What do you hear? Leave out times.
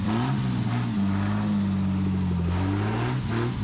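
1990 Ford Maverick four-wheel drive engine climbing a muddy track.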